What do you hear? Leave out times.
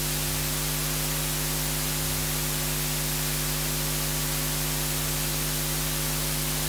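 Steady electrical hum with several overtones over a constant hiss, unchanging throughout: the noise floor of the recording or sound system during a pause.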